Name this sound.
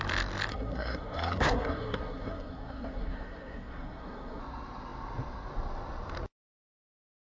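car horn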